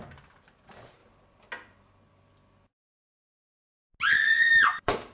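A fridge door is opened with faint rustling and a small click. About four seconds in comes a short, loud, high-pitched shriek, then a sharp splat as a raw egg smashes on a tiled floor.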